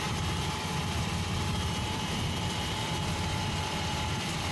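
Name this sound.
car engine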